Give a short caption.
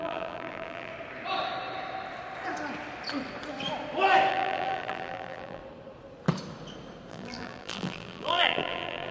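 Table tennis rallies: a celluloid-type ball clicking off bats and the table in quick exchanges, with loud shouts from the players after points, several times, in a large hall.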